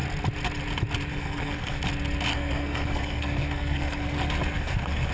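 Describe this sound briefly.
2003 SVT Mustang Cobra, top down, cruising at a steady speed: its supercharged 4.6-litre V8 holds an even drone under heavy wind rush and road noise.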